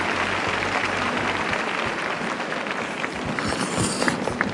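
Arena crowd applauding steadily, with a brief high hiss about three and a half seconds in.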